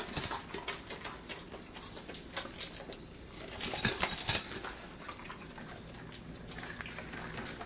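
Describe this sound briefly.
A Labrador chewing a Brussels sprout.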